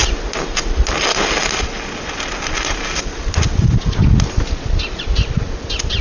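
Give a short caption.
Stick-welding arc powered by car batteries: a few short snaps as the rod is struck on the steel.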